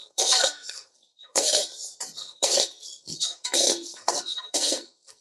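Perforated metal spatula stirring whole wheat grains as they dry-roast in a metal karahi: grains and metal scraping and rattling across the pan in about eight quick strokes, one after another.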